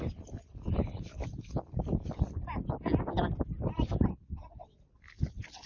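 Men's voices talking and calling out in short, uneven bursts while they work.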